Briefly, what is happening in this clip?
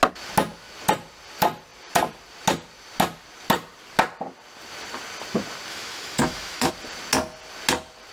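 Claw hammer driving nails into rough-sawn wooden floor planks.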